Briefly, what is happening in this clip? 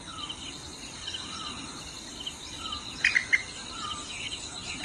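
Tropical forest ambience: a steady, high-pitched insect chorus.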